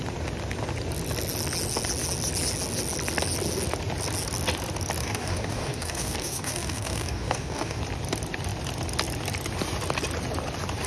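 Steady rain pattering on pond water, with many small drop ticks. A high hiss joins about a second in and stops about seven seconds in.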